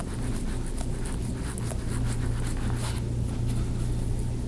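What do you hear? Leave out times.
Hands rubbing and kneading a bare foot and ankle: faint scratchy skin friction with light clicks, over a steady low hum.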